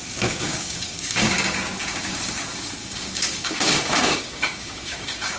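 A few short knocks and clatters of a metal baking sheet and the oven as the pan is lifted out of a hot oven, with the loudest knock about two-thirds of the way through.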